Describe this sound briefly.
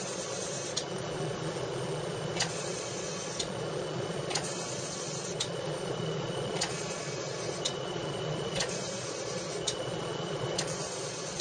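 CO2 fractional laser machine running.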